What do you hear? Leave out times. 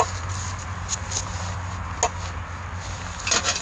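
Metal tongs clacking against the shichirin's grill and a metal grill tray as roasted makomodake are lifted off and laid down: about half a dozen sharp, irregular clicks with a short ring.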